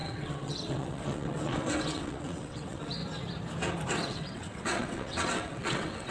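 Eating sounds: chewing and mouth smacks with fingers mixing rice on a steel plate, giving about half a dozen short sharp clicks, the loudest in the second half, over a low steady background hum.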